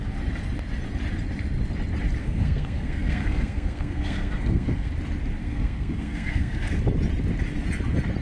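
Freight train of container flat wagons rolling past: a steady rumble with a few faint clicks of the wheels.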